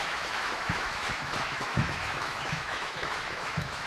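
Audience applauding, with the clapping easing off near the end.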